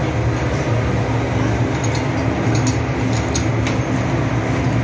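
Steady, loud drone of running machinery in an engine room, with a low hum, and a few light metal clinks from the work with chains and tools.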